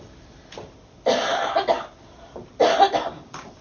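A person coughing twice, the coughs about a second and a half apart.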